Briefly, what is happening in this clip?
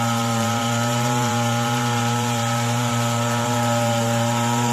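Backpack power sprayer's small two-stroke engine running steadily at high speed while it sprays water.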